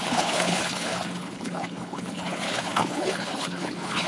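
Shallow water splashing and sloshing as a child wades and flops forward into it: irregular small splashes, with a sharper one about three seconds in.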